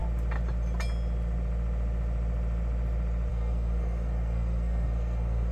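Takeuchi TL130 track loader's diesel engine running steadily at idle, with a few light clicks about half a second to half a second in.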